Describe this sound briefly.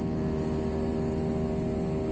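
Jet airliner cabin noise heard beside the wing: the turbofan engine's steady drone, with several steady hums under a constant roar of noise.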